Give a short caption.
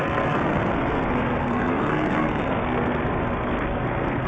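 Electric motor and propeller of a Dynam T-28 Trojan RC model plane running at a steady pitch in flight, under loud wind rushing over the onboard microphone.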